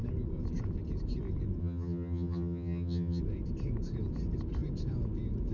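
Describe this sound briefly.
Steady road and engine noise heard from inside a vehicle's cabin at motorway speed on a wet road, a loud even rumble throughout.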